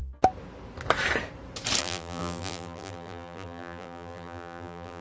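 Plastic bag and food packaging rustling and crinkling in a few short bursts as items are handled, with a sharp click about half a second in.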